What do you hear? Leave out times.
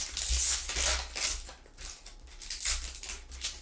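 Foil trading-card pack wrapper crinkling and tearing as it is opened and the cards are handled.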